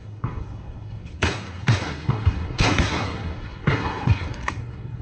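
Several shotgun shots on a sporting clays course, not very loud. Some come as quick pairs about half a second apart, and each is followed by a short echo.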